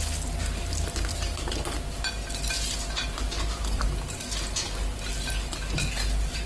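Scattered light clicks and clinks of kitchen utensils and dishes being handled while ingredients are added to a bowl.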